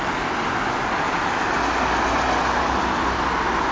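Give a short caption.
Road traffic noise from a busy street.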